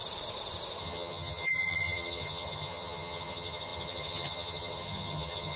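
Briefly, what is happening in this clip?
Dusk outdoor ambience: a steady, high-pitched chorus of insects, with a few short, sharp high calls standing out.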